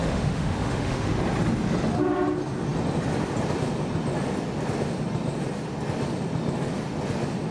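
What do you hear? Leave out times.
WDP3A diesel-electric locomotive passing at speed, its engine running low and loud.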